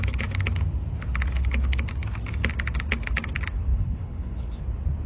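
Computer keyboard typing sound, rapid key clicks in a run of about a second, a short pause, then a longer run of about two and a half seconds that stops about three and a half seconds in, over a low steady rumble.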